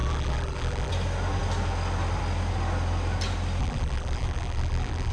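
Off-road 4x4 pickup truck engine running steadily at idle, a deep, even drone, with a few faint ticks in the first half.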